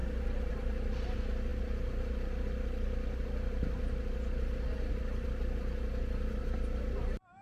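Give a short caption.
Busy street ambience: cars passing on a cobblestone road with a steady low traffic rumble and passers-by talking in the background.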